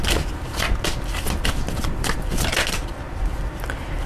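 A deck of tarot cards being shuffled by hand: a run of irregular card snaps and flicks that thins out near the end.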